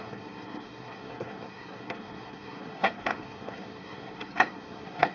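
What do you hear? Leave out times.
Plastic side panel of a Singer Quantum Stylist 9960 sewing machine being worked back into place by hand.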